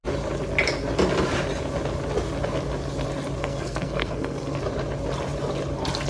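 Milk poured from a plastic jug into a pot of hot butter-and-flour roux while a wooden spoon stirs it, giving faint liquid splashing and simmering sounds, with a faint steady hum underneath.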